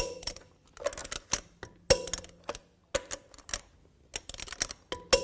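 Torque wrench tightening wheel lug nuts to 130 foot-pounds: a string of sharp, irregular metallic clicks, the loudest just after the start, about two and three seconds in, and near the end.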